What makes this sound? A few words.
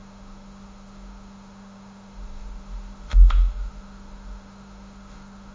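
snooker balls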